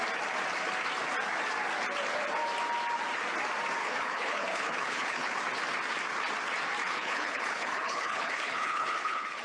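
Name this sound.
applause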